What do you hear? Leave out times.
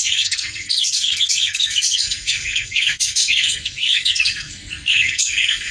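Recording of many small birds chirping and twittering together: a dense, unbroken chorus of high calls.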